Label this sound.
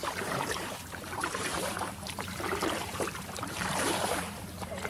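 kayak paddle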